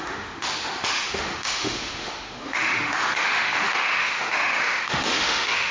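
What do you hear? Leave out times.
Table tennis rally.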